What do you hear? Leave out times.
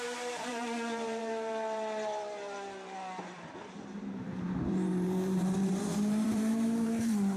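Hillclimb race cars at full throttle, one after another, starting with a Ford Escort race car.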